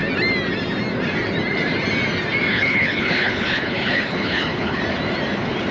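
Many waterbirds from a nesting colony calling over one another in short, overlapping cries, over the steady rumble of highway traffic on the bridge overhead.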